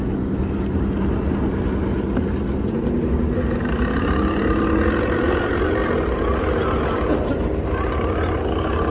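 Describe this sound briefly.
An RC rock crawler's electric motor and gears whining at low speed.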